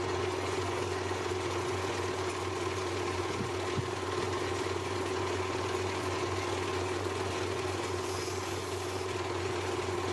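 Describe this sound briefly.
A small lathe running at a steady speed, an even machine hum that does not change, while a hand-held cutting tool turns an undercut in a spinning ebonite pen part, with a few brief high scraping sounds from the cut.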